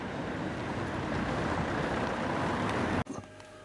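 Street traffic noise with a car driving past close by, ending abruptly about three seconds in. Quiet indoor room tone with a faint steady hum follows.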